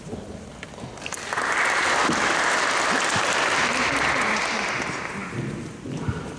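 Audience applauding. The applause starts about a second in, swells, and then dies away.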